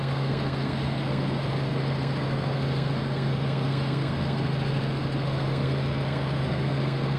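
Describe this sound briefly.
Cabin noise of a small helicopter in flight: a loud, steady low hum from the engine and rotor with an even rush of air over it, heard from inside the cabin.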